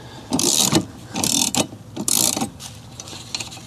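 Ratchet socket wrench clicking in three short runs about a second apart, its pawl ratcheting on the back-strokes as it loosens a 17 mm lawn mower blade nut.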